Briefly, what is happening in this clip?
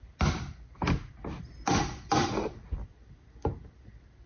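About ten irregular knocks and clatters of tableware being handled, as dishes and a serving spoon are moved around a meal of rice and green-bean curry.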